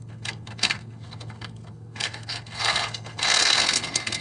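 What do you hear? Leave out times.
Loose steel roller drive chain clinking and rattling as it is handled and pulled off the sprockets: scattered clicks.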